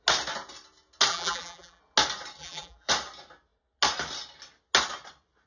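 A white HPM ceiling fan's motor housing and blades being struck hard six times, about once a second, each blow a sharp crack followed by a short rattle of plastic and metal as the fan is smashed apart.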